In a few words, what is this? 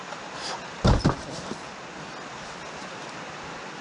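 ambient noise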